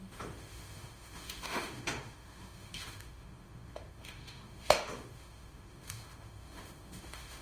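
Scattered knocks and light clatter of a tubular star balloon-arch frame being handled as it is stood upright and its leg fitted into the base flange, with one sharp knock about four and a half seconds in.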